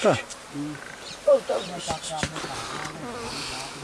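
Flies buzzing close by, a broken low hum that comes and goes, with short loud calls from men near the start.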